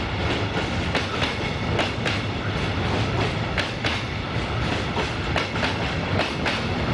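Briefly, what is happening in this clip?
Intermodal freight train rolling along, its wagon wheels clicking irregularly over rail joints over a steady low rumble.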